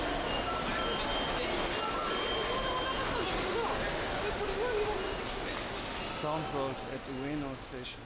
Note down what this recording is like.
inside the station hall at the ticket machines, international city scapes - social ambiences and topographic field recordings